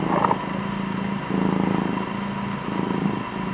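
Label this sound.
cat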